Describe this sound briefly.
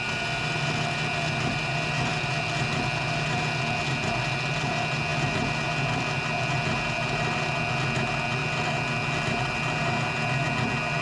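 DeWalt DWM120 corded portable bandsaw (Portaband) running at a steady speed, a constant motor-and-blade whine, while its blade cuts through a piece of 1/8-inch steel.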